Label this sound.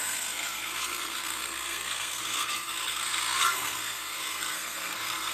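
circular saw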